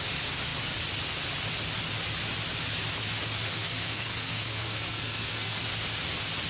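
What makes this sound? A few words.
background noise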